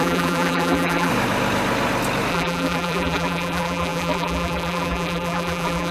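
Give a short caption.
John Deere 4840 tractor's six-cylinder turbo diesel engine running at a steady idle.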